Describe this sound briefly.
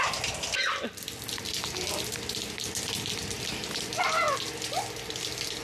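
Rain pattering steadily on wet ground.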